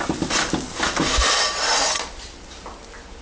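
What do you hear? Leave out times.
Plastic spatula scraping and tapping against a nonstick frying pan as it works under a toasting egg-coated tortilla: light, scattered scrapes.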